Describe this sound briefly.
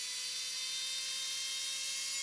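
Brushless CNC spindle motor driven by an ESC, spinning up in a speed ramp test.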